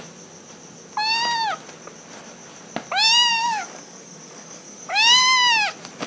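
Calico kitten meowing three times, each a high call under a second long that rises and falls in pitch, about two seconds apart.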